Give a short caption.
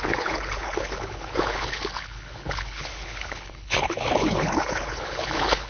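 Muddy irrigation water rushing across a field.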